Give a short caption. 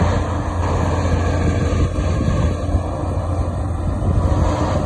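Shantui DH17 C2 crawler bulldozer's diesel engine running steadily with a low drone as the dozer pushes a load of earth and stone.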